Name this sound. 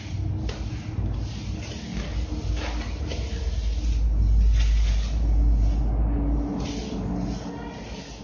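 plastering trowel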